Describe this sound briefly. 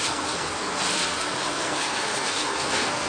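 Soft, scattered rustles and light scrapes of braided rope being pulled through and tightened by hand while weaving an isis knot, over a steady background hiss.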